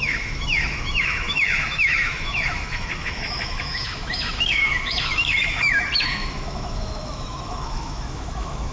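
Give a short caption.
Songbirds calling over a steady high insect drone and a low rumble of breeze.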